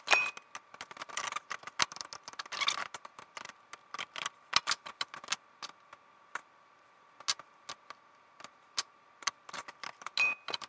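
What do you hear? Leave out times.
Scattered clicks, taps and light knocks from a metal tube-radio chassis and a soldering iron being handled on a wooden workbench.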